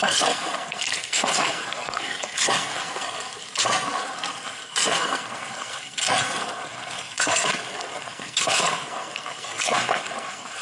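Bamboo cone fish traps plunged again and again into shallow water, a splash about every second and a bit, with the water sloshing between strikes.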